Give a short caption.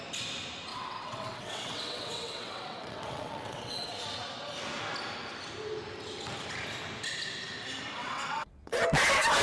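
A basketball bouncing on a hardwood gym floor amid players' indistinct voices, echoing in a large hall.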